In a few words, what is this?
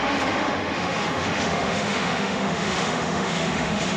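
airplane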